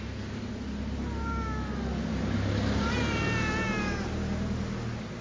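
A domestic cat meowing twice: two drawn-out meows, each sliding slowly down in pitch, the second louder and longer.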